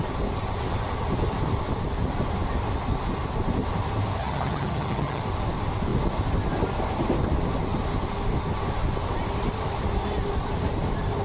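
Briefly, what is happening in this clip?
Passenger train running at speed, heard from aboard: wheels clattering over rail joints under a steady rumble and rush of air.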